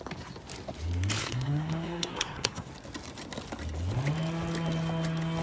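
A cow mooing twice, faintly: each moo slides up into a long held tone, and the second is held longer than the first. Light clicks and rustles sound between them.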